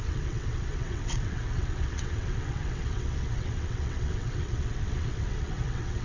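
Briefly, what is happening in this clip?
Car engine idling with a steady low rumble, with a few faint clicks scattered through.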